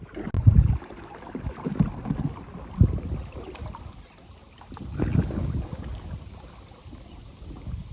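Wind rumbling on the microphone in uneven low gusts over faint water sounds around a kayak moving along a river bank.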